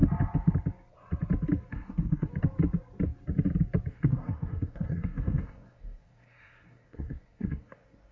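Typing on a computer keyboard: quick runs of key presses for about six seconds, then only a few scattered key presses near the end.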